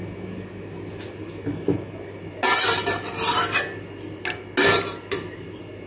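Metal ladle clanking against a stainless steel pot while scooping blanched spinach out of the water. There are two sharp clanks about two seconds apart; the first trails off over about a second, and light clicks fall between them.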